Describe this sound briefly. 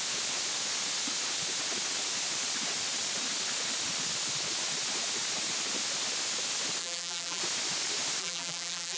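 Steady, unbroken hiss of steam escaping from a pressure cooker on a gas flame as it builds pressure, before its first whistle.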